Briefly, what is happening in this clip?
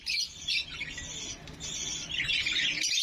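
Young pet bird chirping in repeated clusters of rapid, high, scratchy calls.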